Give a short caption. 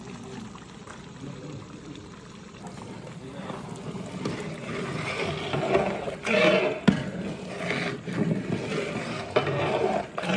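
A long-handled ladle stirring thick, steaming gravy in a large aluminium pot.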